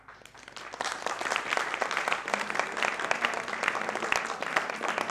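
Theatre audience applauding: the clapping starts just after the beginning, swells to full within about a second, and then holds steady and dense.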